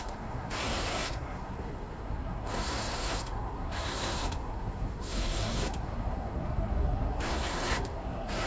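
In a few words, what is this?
airbrush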